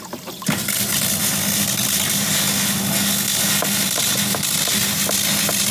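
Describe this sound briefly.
Caustic soda (sodium hydroxide) granules shaken from a plastic tub and pouring into a tub of water to mix the electrolyte for a rust-removal electrolysis bath.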